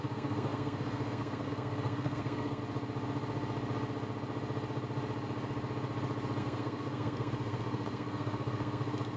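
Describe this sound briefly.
Electric piston air compressor running steadily, its pump filling the tank with air.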